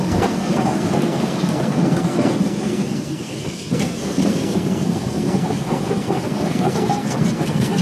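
Tram running along a city street: a steady rumble of steel wheels on rails, with scattered clacks and knocks, a sharp one about four seconds in.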